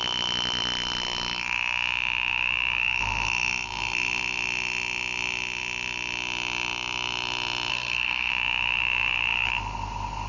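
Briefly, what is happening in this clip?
Engraving tool buzzing steadily as it cuts the silver overlay of a copper rivet.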